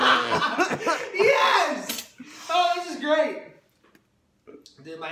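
Garbled voice of a young man speaking through a mouth stuffed with marshmallows, mixed with laughter, for about four seconds; after a short pause, more voice near the end.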